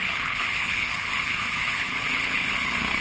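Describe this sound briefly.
Honda XR650R single-cylinder four-stroke dirt bike engine running under way over a steady rushing noise.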